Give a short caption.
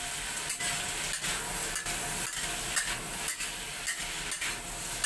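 Sliced beef sizzling as it fries with onions in hot oil in a large steel wok, with frequent sharp scrapes and knocks of a long-handled spatula stirring it against the pan.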